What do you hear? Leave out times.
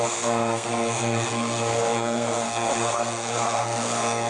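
A pressure washer runs steadily while its jet of water hisses against a supercharger case, blasting off paint that has been loosened for stripping.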